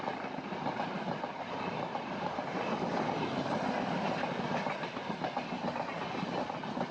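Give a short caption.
Passenger trains running past at close range, wheels clattering over rail joints in a steady stream of clicks.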